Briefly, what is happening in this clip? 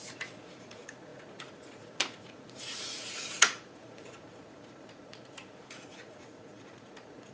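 Leg locks on a mid-size NexxTech tripod clicking as the legs are opened.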